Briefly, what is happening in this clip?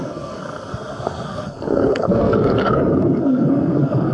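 Scuba regulator exhaust bubbles burbling underwater, close to the microphone, in long stretches with quieter pauses in between as the diver breathes in.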